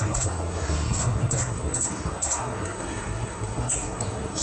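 Computer mouse clicking: about eight short clicks, some in quick pairs, spread unevenly, over a low steady hum.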